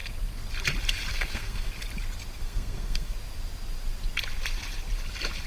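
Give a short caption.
Hooked redfish thrashing at the surface beside the boat.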